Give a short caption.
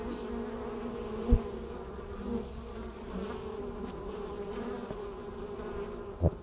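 Honey bees buzzing at a wooden hive's entrance.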